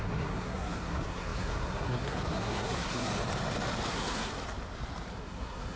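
Sea waves washing against a rocky shore, with wind buffeting the microphone. The surge swells about one and a half seconds in and eases off near the end.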